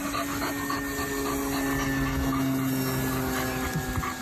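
Steady hum of a distant engine, with a second, lower tone joining from about two seconds in for a second and a half, over faint rustling of a dog running through grass.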